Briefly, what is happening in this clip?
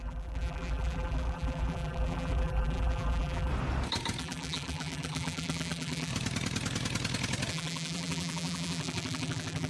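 An engine running steadily and slowly getting louder.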